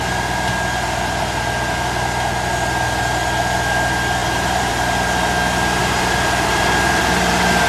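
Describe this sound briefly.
LS compact tractor's diesel engine running under load while it pushes and grades dirt with its front loader, with a thin steady whine over the engine.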